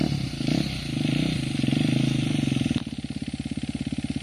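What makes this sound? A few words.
motorcycle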